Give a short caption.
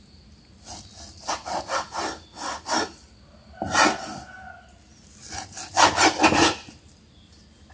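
Cleaver blade slicing through raw meat and scraping against a wooden chopping board, in quick back-and-forth sawing strokes that come in three bursts.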